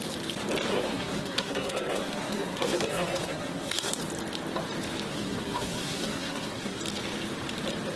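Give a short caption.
Microfibre wash mitt wiping soapy shampoo over wet car paint during a hand wash, a steady wet rubbing hiss with many small clicks of water and suds.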